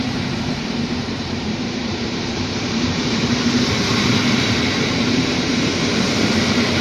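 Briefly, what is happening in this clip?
PKP Intercity passenger coaches rolling past on the rails.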